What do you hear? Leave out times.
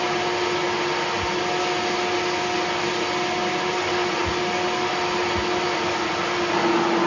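Hoover Commercial C1417 dual-purpose upright vacuum cleaner running with a steady hum.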